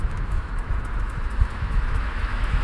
walkway along station, Hamm, Germany - quiet station at Easter weekend
walking the food path along the station rails and onto the bridge across street, river and canal; just two trains pulling out of the station while I pass... Easter Sunday under pandemic